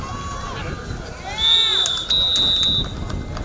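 A referee's whistle blows two short, steady high blasts about one and a half seconds in, ending the play. Under it are shouting voices and a low wind rumble on the microphone.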